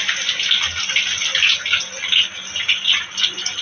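Garlic cloves and cumin seeds sizzling in hot oil in a kadhai: a steady hiss with many small, irregular crackles.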